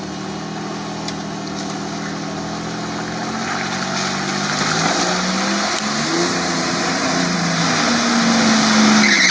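Toyota 4Runner's engine revving up and down as it drives through a flooded, muddy track. It grows louder as the SUV comes closer.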